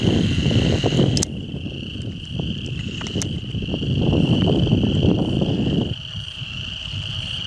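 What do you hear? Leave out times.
Steady high-pitched evening chorus of small calling animals, insects such as crickets and frogs, from the wetland, under irregular low rumbles that come and go.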